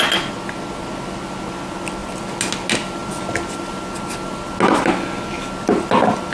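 Scattered sharp clicks and taps of small hard objects being handled: a metal test-probe tip and 9-volt batteries being moved and touched together, loudest in two clusters a little before the end. A faint steady whine sits underneath.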